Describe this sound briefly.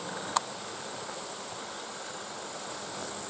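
A flying insect buzzing close by, wavering in pitch.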